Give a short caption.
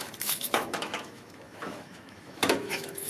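Keys jingling and a run of irregular clicks and knocks as a car bonnet is released and lifted.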